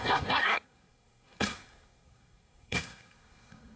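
Hatchet chopping into a standing dead tree trunk: three sharp strikes, evenly spaced a little over a second apart.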